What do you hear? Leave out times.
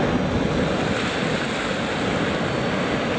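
Steady rush of ocean surf, mixed with wind on the microphone.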